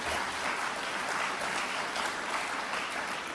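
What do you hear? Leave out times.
Audience applauding.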